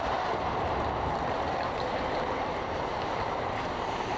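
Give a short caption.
Ice hockey play heard at rink level: a steady rushing rink hum with skate blades scraping across the ice and scattered sharp clacks of sticks and puck.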